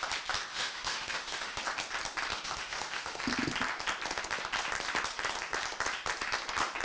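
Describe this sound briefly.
Small audience applauding: many overlapping hand claps at an even level.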